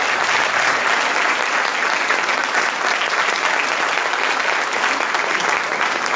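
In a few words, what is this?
applause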